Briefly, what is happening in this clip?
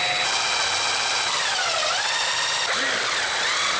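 DeWalt cordless drill spinning a small bit into a 7075 aluminium handlebar through a clamp jig, drilling the locating hole for the throttle housing's tab.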